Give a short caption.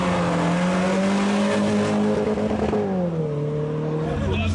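A car engine held at high revs through a burnout, a steady high note with tyre squeal.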